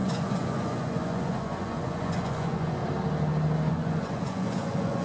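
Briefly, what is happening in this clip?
Inside a Heuliez GX 417 bus under way.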